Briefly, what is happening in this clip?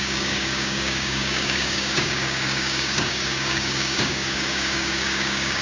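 Automatic bag-on-valve aerosol crimping and gas-filling machine running: a steady motor hum and hiss.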